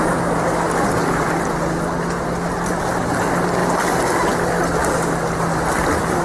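Small sea waves washing against concrete breakwater blocks, over a steady low hum. There is a single click about four seconds in.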